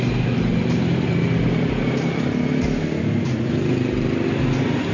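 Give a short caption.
A motor vehicle engine running close by with a steady low hum over road traffic noise.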